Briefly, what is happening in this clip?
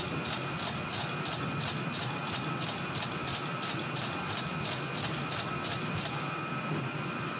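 Roll-fed label cutting machine running steadily.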